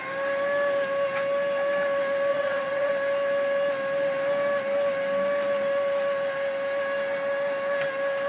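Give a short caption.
Toy bubble machine's small fan motor running with a steady whine.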